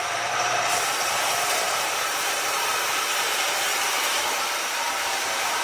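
Metal-cutting bandsaw running steadily, its blade cutting through round steel stock: a constant motor hum under the continuous noise of the blade.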